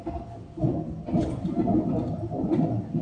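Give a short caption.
Running noise heard inside a passenger car of a Taiwan Railways Puyuma Express, a TEMU2000 tilting electric multiple unit: a steady low rumble from the wheels and running gear, with a few sharp clicks at irregular moments.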